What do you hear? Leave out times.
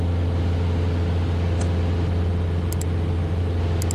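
Single-engine light aircraft's four-cylinder piston engine and propeller running with a steady drone, heard inside the cockpit of a Cessna 172RG Cutlass in flight.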